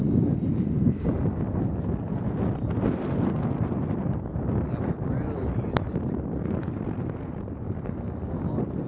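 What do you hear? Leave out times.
Wind buffeting the microphone, a loud low rumble that swells and fades, broken by a few sharp clicks.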